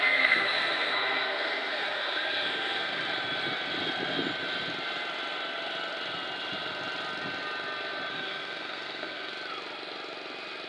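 ATR 72-500's PW127 turboprop engines winding down after shutdown: a high turbine whine slowly falling in pitch and fading, with one tone dropping away near the end.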